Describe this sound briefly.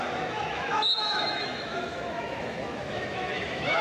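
Several voices shouting over one another in a large, echoing gym hall, the calls of coaches and spectators at a wrestling mat.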